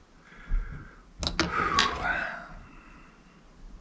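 Sharp clicks and a short rattle of a metal wire-loop sculpting tool being picked out of a plastic box: a soft knock near the start, two quick clicks about one and a half seconds in, and a third half a second later.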